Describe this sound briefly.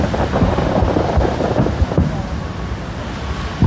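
Japanese aerial firework shells bursting overhead: a string of about a dozen booming bangs.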